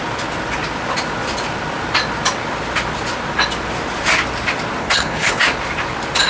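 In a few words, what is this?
wooden pieces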